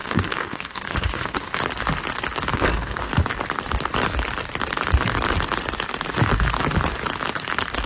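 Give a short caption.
Footsteps crunching on a loose gravel trail: a continuous crackle of small grinding clicks with soft, irregular low thuds of footfalls.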